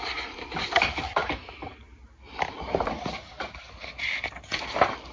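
Pages of a hardcover picture book being turned and the book handled, soft paper rustles with light taps in three short spells.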